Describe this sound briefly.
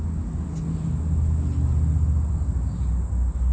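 Steady, high-pitched trill of insects.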